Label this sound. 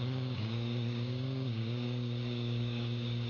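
drone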